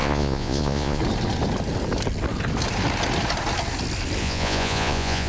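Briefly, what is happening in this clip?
Wind buffeting an action camera's microphone as a Scott Gambler downhill mountain bike descends a dirt trail, with the tyres rumbling over the dirt and scattered knocks and rattles from the bike over bumps.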